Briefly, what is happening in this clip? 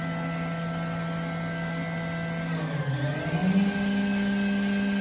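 Electric router spindle of a Homag BOF 311 Venture 15L CNC machining centre running with a steady whine.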